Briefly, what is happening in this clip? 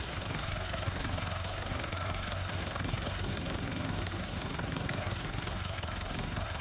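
Rebuilt Ford Model T side-valve four-cylinder engine running at a steady idle on a test stand.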